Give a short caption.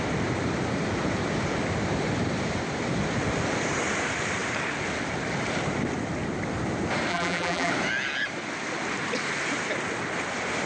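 Breaking surf and foaming whitewater rushing around the camera in the shore break.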